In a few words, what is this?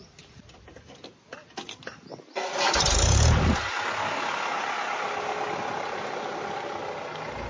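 tractor engine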